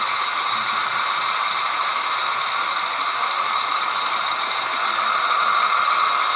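H0 model trains running on the layout: a steady whirring hum of model locomotive motors and wheels on track, getting louder about five and a half seconds in as the model ÖBB Rh2016 diesel with its CityShuttle train approaches the station.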